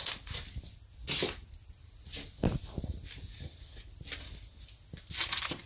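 Irregular footsteps crunching on debris, with a sharp knock near the middle.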